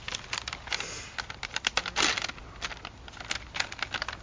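Plastic packaging crinkling and rustling as it is handled, an irregular run of sharp crackles with one louder rustle about two seconds in.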